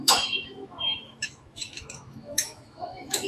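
Metal hand tools clinking and tapping against motorcycle parts as they are being unbolted: a scatter of short, sharp clicks and knocks, some in quick little clusters, over a faint steady hum.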